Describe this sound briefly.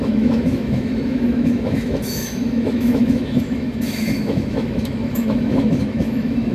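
Red express-train passenger coaches rolling past at speed.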